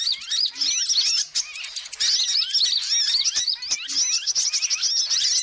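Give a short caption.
Dense, fast, high-pitched chirping and twittering of many small birds overlapping without a break: a bird-lure recording of sunbird calls.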